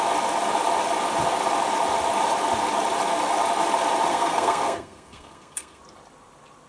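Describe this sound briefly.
Hoover Optima washing machine filling with water for its prewash: a steady rush of water through the inlet valve and detergent drawer.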